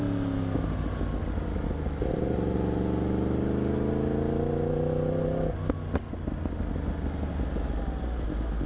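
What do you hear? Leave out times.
Yamaha R1 sport bike's inline-four engine under way.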